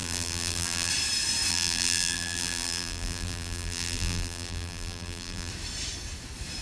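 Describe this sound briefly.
Freight hopper cars rolling past on curved track, their wheels squealing in high-pitched tones that swell and fade in waves over a low rolling rumble.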